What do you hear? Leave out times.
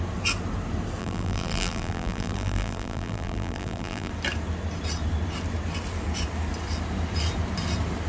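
A spoon scraping and stirring milk that has cooked down thick in a small black kadai, giving irregular scrapes and clicks against the pan. A steady low hum runs underneath.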